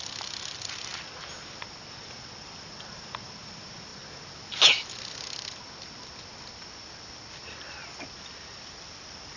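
Dog sniffing at a cicada, with one sharp snort about four and a half seconds in, the loudest sound here. A faint, steady high whine runs underneath.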